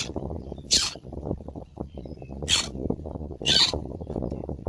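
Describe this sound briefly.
Newborn monkey screaming in short, high-pitched shrieks as it is handled and dressed in a shirt.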